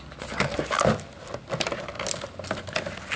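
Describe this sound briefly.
Clear plastic blister and cardboard backing card of a toy package crinkling and crackling as they are worked apart by hand.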